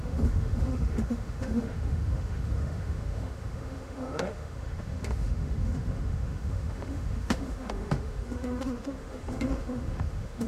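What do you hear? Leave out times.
Dense, steady buzzing of a mass of honeybees shaken off brood frames into a queen-excluder tray. It is broken by a dozen or so sharp knocks.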